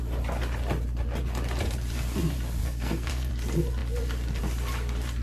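Cardboard shipping box and plastic-wrapped package rustling and crinkling as the package is handled and pulled out of the box, with many small irregular scrapes and crackles over a steady low hum.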